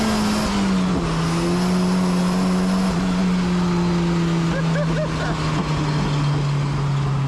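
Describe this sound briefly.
Turbocharged Volvo wagon's engine heard from inside the cabin in fourth gear.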